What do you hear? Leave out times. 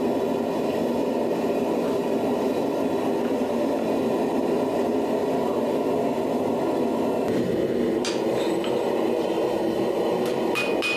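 Steady rush of a gas forge burner.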